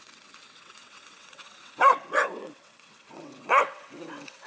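A dog barking three times: two quick barks about halfway through, and one more about a second and a half later, with quieter low sounds between them.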